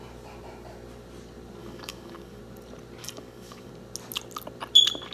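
Close-up mouth sounds of tasting the powdered coating of a strawberry mochi ice cream: tongue licking and lips smacking, a scatter of small wet clicks, the loudest about four and a half seconds in.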